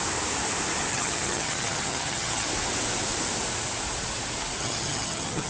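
Ocean surf breaking and washing up the beach, a steady rush of noise, with wind buffeting the microphone.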